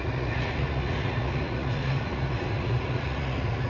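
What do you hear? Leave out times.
Alstom Metropolis metro train running through a tunnel, heard from inside the front car: a steady low rumble of wheels on rail.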